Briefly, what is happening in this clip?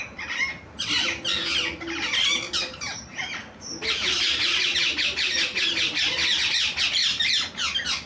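Parakeets screeching in repeated bouts of rapid, shrill calls with short pauses between them.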